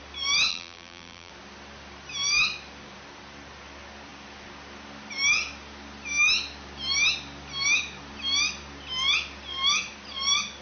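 A rubber squeaky toy squeezed over and over, each squeak short, high and rising in pitch. Two squeaks come about two seconds apart, then after a pause a steady run of about one and a half a second that quickens near the end.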